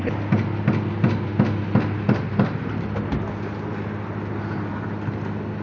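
Concrete pumping equipment running with a steady engine hum, and a quick run of about eight knocks, roughly three a second, that stops about three seconds in.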